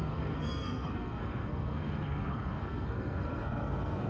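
Steady outdoor background of road-traffic rumble with a faint low hum. A bird chirps briefly about half a second in.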